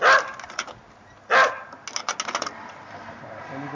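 A dog barks twice, about a second and a half apart, demanding its food. A quick run of light clicks follows.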